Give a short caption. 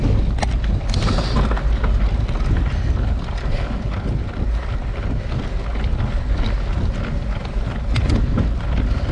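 Wind buffeting the microphone of a camera riding on a mountain bike, with frequent short knocks and rattles from the bike on rough trail.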